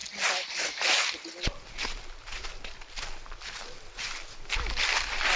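Footsteps walking through dry fallen leaves on a forest trail, a step roughly every half second. About one and a half seconds in, a low rumble comes in and the steps get louder.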